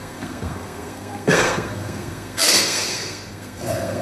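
A man breathing out sharply twice, two short sudden bursts of breath about a second apart, the second trailing off.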